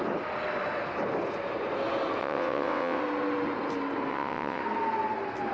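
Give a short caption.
Sur-Ron X electric dirt bike riding at a steady speed: a steady, multi-toned electric motor whine over wind and tyre noise.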